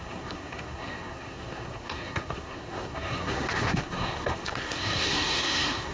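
Small metal clicks and taps as a screwdriver works on a Rochester four-jet carburetor's throttle plate and linkage, with a short scraping sound about five seconds in.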